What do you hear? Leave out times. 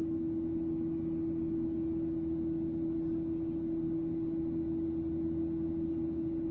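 Cabin noise of a Boeing 737-800 in its climb after takeoff: the CFM56-7B turbofans' steady drone and the rush of air, with one strong steady hum over a low rumble.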